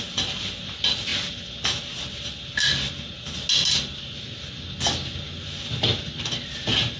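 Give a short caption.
Hands kneading pastry dough in a stainless steel mixing bowl.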